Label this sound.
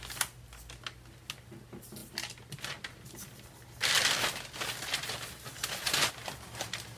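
paper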